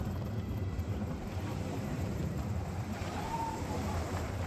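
Mine-train roller coaster cars running along the track at speed, a loud steady low rumble.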